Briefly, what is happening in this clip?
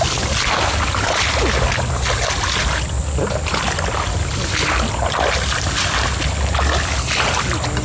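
Sloshing and splashing through shallow marsh water and wet grass: footsteps wading and a cloth hand net being pushed through the water and reeds, with grass swishing, in an irregular stream of short rustles and splashes.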